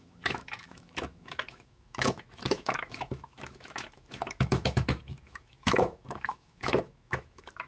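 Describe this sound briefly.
Clear slime being stretched, folded and squished by hand, giving irregular wet clicks and pops.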